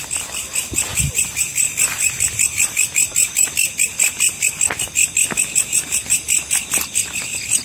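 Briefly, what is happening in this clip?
Night insects chirping in a fast, even pulse that keeps going without a break.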